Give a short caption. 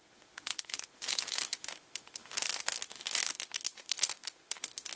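Thin clear plastic bags around plastic model-kit runners crinkling in irregular bursts as the bagged runners are handled and turned over.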